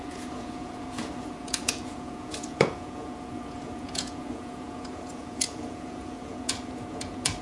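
Scattered sharp metallic clicks and taps, about seven of them and the loudest about two and a half seconds in, from a torque wrench and socket on the BSA B25 crankshaft's nuts as they are tightened to 25–27 ft-lb.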